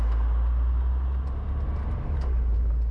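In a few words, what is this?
van engine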